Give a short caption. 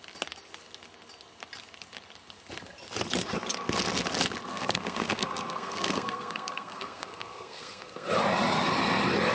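Backpack propane flame weeder burning weeds. First comes irregular crackling and clicking.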